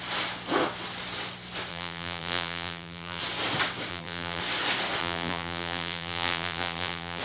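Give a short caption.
Cloth and bag rustling as a backpack and gear are packed by hand.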